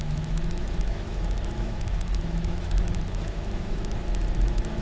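Car driving on a paved road, heard from inside the cabin: a steady low rumble of tyre and engine noise.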